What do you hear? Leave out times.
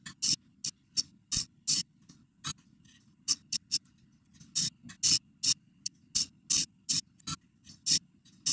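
Homemade servo-driven CNC pen machine dotting paper.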